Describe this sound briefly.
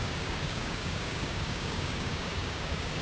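Small forest waterfall plunging into a shallow pool: a steady, even rush and splash of falling water.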